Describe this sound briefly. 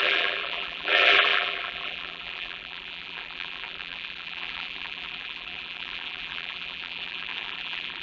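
Two short blasts of a steam locomotive whistle, from K36 narrow-gauge engine 487 hauling a departing passenger train.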